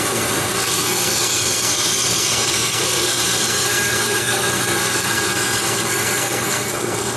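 Bandsaw running with its blade cutting through the solid rubber tread of a finish-mower wheel, a steady saw noise over the motor's hum. The wheel is being profiled, its chipped-out rubber trimmed away.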